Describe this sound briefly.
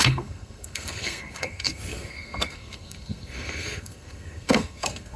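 Scattered plastic clicks and knocks as the recoil starter shroud of a Briggs & Stratton mower engine is worked loose by hand.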